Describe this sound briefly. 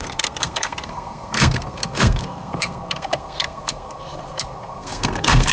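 Small clicks and rattles of work on a car's dashboard.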